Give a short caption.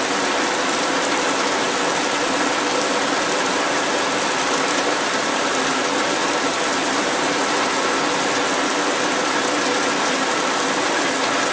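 Heavy rain falling steadily: an even, unbroken rushing hiss that does not change.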